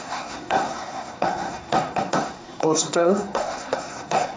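Pen strokes on an interactive whiteboard: a run of sharp taps and short scratchy strokes as letters are written, about one or two a second.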